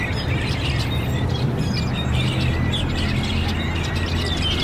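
A flock of small birds chirping in a tree, a dense chatter of short calls, over a steady low hum.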